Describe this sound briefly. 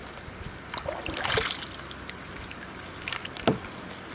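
Kayak paddle strokes: the double-bladed paddle dipping and splashing, water dripping off the blades in irregular splashes.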